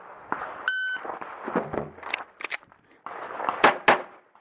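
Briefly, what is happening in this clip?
Semi-automatic pistol fired rapidly, shots coming in quick pairs and short strings with brief pauses between.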